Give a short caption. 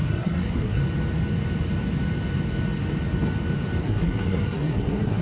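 Steady cabin roar of a Boeing 737-800 on approach, heard from a window seat over the wing: the CFM56-7B turbofans and airflow make a dense low rumble, with a few faint, steady whining tones above it.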